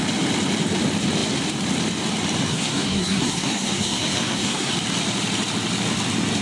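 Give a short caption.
Twin radial engines of a B-25 Mitchell bomber running steadily at low taxi power as it rolls past, a constant loud engine drone with no change in pitch.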